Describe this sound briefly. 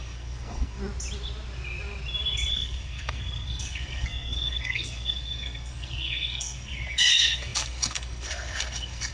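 Wild birds chirping and calling, many short calls throughout.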